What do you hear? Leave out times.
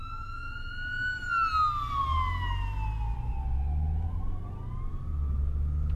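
Emergency vehicle siren.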